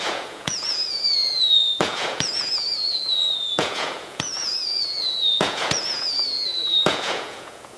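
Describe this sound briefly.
Magnus Fireworks 'Midnight Howling' firework cake firing whistling shots.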